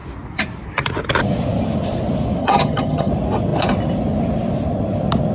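Metal camp cookware clinking: a kettle lid and a metal mug knocked and set down on the stove, a few light clicks and then one loud clink about two and a half seconds in and another about a second later. A steady low rushing noise starts about a second in and carries on.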